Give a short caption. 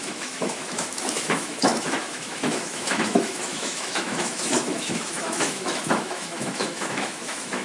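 Hearing-room clatter as people move about.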